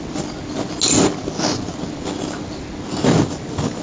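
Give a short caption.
Lever-type nail clipper snipping a cat's claws.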